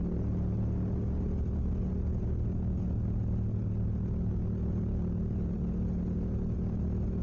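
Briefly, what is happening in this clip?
Yamaha MT-07's parallel-twin engine pulling steadily in fifth gear at highway speed, heard from the rider's seat without wind noise.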